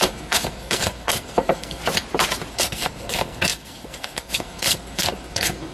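A deck of tarot cards being shuffled by hand, the cards slapping down in a quick, uneven run of strokes, about three a second.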